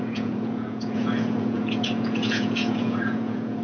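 Close-up eating sounds: wet chewing and lip smacking, with a cluster of short sharp clicks from about a second to three seconds in, over a steady low hum.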